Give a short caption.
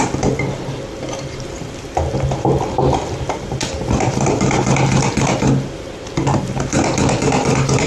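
Cake batter being beaten in a mixing bowl.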